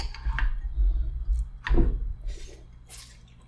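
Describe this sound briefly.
Hot pot food being served: a ceramic soup spoon and chopsticks lift food and broth out of a metal pot, with broth dripping, light utensil clicks and a few dull thumps. Scattered eating noises run through it.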